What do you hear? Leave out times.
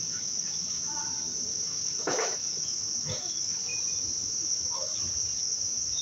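Crickets trilling in a steady, unbroken high drone.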